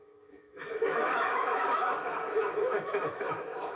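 A studio audience breaks into laughter about a second in and keeps laughing, after a short, nearly silent pause with a faint hum.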